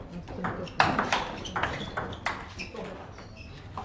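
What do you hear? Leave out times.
Table tennis ball clicking in quick, uneven succession off bats and the table during rallies, each hit with a short high ping.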